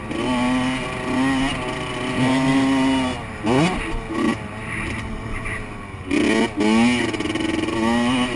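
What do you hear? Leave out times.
Honda CR85 two-stroke dirt bike engine revving hard around a motocross track. Its pitch climbs again and again, broken by gear shifts and throttle chops.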